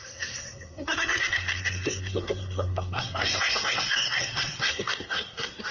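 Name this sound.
laughter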